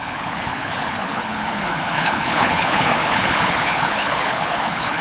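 Racing bicycles going past close by: a hiss of tyres and drivetrains that swells to a peak about three seconds in and then fades.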